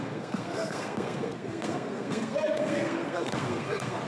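Basketball bouncing on a hardwood gym floor, a few separate bounces in the first two seconds, in an echoing gymnasium with voices of players and spectators around it.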